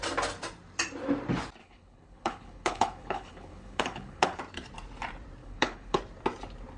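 Metal spoon clinking and scraping against a plastic tub as raw shrimp are stirred with seasoning: a string of irregular light clicks.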